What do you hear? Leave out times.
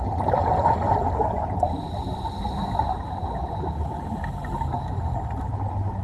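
Muffled underwater rush and gurgle of scuba divers' exhaled bubbles, heard through a camera's waterproof housing.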